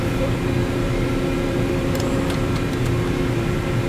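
Steady machine hum with a low rumble and a few held tones, one of which drops out near the end, with a few faint clicks a little past two seconds in.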